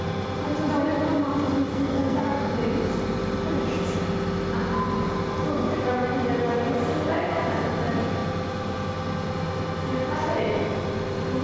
tondate.de: deutsches museum, halle - tondatei.de: deutsches museum magnetresonanzmikroskop